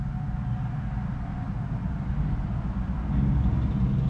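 Low, steady background rumble with a faint hum, growing louder about three seconds in.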